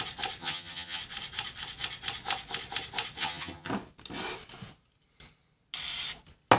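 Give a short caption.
Small twisted-wire bristle brush scrubbed rapidly back and forth inside a Tech 21 XXL distortion pedal's input/output jack, cleaning its contacts of film that can cause an intermittent connection.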